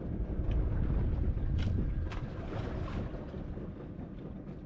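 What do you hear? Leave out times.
Wind buffeting the microphone and water washing against a small fishing boat at sea.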